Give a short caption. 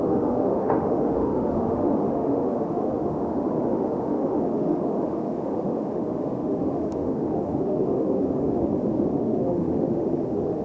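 Jet noise from a Blue Angels F/A-18 Super Hornet's twin engines as it flies away low.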